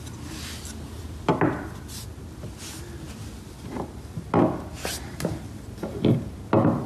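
Small LED light panel handled on a wooden tabletop: a handful of short knocks and rubs, the loudest about one and a half seconds in and near the end.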